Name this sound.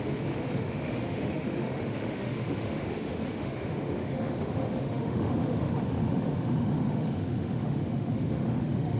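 freight train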